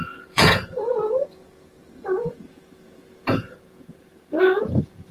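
Cat meowing in short, wavering calls, about four times, with two sharp knocks, the louder one about half a second in.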